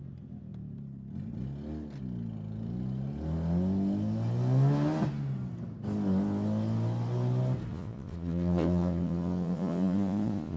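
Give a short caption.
Mazda RX-7 FD3S's two-rotor rotary engine, its original 13B twin-turbo, running steadily and loudly through a Fujitsubo exhaust, heard at the tailpipe.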